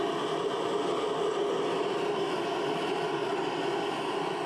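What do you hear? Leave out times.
Gas torch flame burning steadily against a crucible, an even rushing hiss with no change in pitch or level, as the crucible's glaze is fired on.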